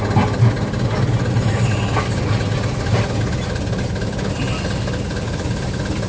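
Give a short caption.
Heavy diesel truck engine idling steadily, heard from inside the cab.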